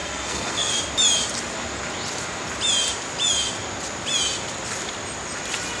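A bird calls five times, each a short high chirp sweeping down and ending on a brief level note, in two pairs and then a single. Behind it runs a steady rushing background noise.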